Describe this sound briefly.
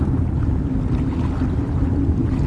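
Steady low hum of an unseen boat engine out on the lagoon, over wind on the microphone and small waves lapping.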